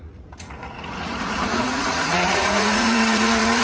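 Countertop blender puréeing cooked tomatoes with onion, chipotle peppers and garlic. The motor starts about half a second in, its whine rising in pitch as it spins up, then runs steadily at one pitch.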